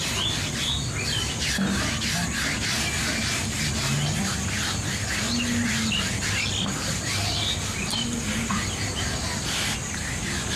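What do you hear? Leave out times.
Small birds chirping on and off, over soft rubbing of a hand rolling rice-flour dough into a thin strand on a stone slab.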